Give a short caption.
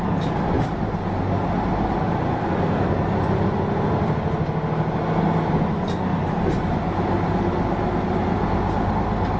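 Hino PA-KR234J1 city bus under way, heard from inside: its diesel engine and drivetrain running steadily while the pitch shifts with the gears.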